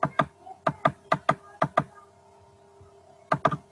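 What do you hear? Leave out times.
Computer mouse clicks.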